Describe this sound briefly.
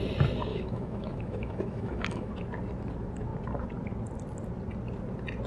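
Close-miked chewing of a Big Mac with extra tartar sauce: soft, wet mouth clicks and smacks throughout.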